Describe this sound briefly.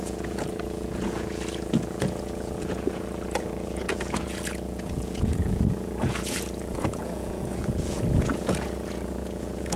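Small fishing boat's engine running at a steady idle.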